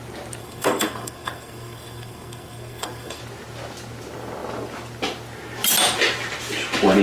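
Metal tools being handled on a lathe: a couple of sharp clicks about half a second in, then a louder metallic clatter near the end, over a faint steady low hum.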